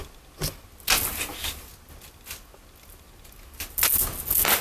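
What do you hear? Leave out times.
Hands working through hair and pushing a thin headband into place.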